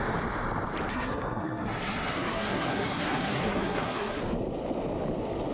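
Whitewater rapids rushing loud and steady, with a brighter hiss of splashing spray from about one and a half to four and a half seconds in; wind buffets the microphone.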